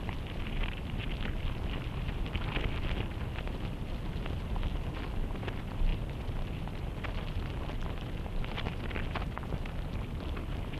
Landgoed Denk en Werk, Spankeren, Netherlands - Anthill in Bockhorsterbos
Anthill recorded with two hydrophones.